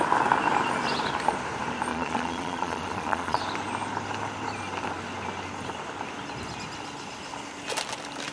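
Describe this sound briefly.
Steel wheels of loaded freight cars rolling over curved track, with a rumble and a run of clicks over the rail joints.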